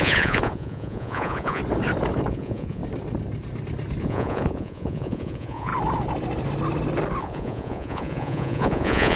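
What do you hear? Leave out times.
A small fishing boat's motor running under heavy wind buffeting the microphone, with repeated high warbling squeaks coming and going while a crab gillnet is hauled aboard by hand.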